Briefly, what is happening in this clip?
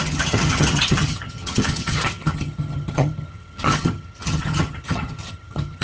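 IKEA TUPPLUR roller blind being handled and pulled down by its bottom rail.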